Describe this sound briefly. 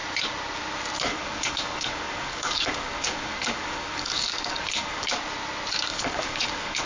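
A flashlight cracking and crackling with irregular sharp snaps as a 5-ton bottle-jack hydraulic press slowly crushes it.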